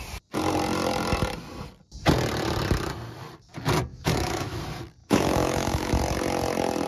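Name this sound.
water hose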